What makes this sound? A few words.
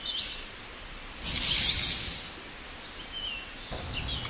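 sand scooping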